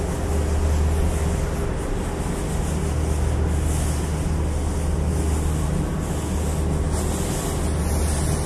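A steady low mechanical hum throughout, with footsteps scuffing on a snow-dusted, slushy walkway over it.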